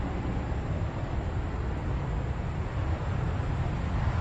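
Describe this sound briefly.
Jet airliner passing overhead.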